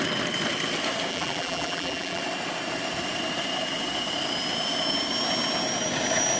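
Electric food processor motor running steadily, mixing minced meat with the other meatloaf ingredients, with a high whine that rises slightly in pitch toward the end.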